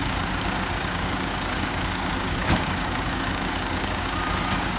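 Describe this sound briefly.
Diesel engine of a crawler-mounted rotary drilling rig running steadily while boring a hole for a catenary mast.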